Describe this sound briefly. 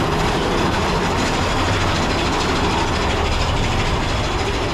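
Big Thunder Mountain Railroad mine-train roller coaster running along its track: a loud, steady rumble and clatter of the cars' wheels on the rails.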